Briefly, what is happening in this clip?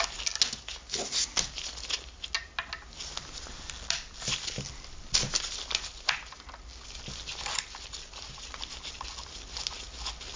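Small metal clicks and scrapes of a screwdriver working the blade screws of a vintage Wahl barber hair clipper, with handling rustle from gloved hands, over a steady low hum.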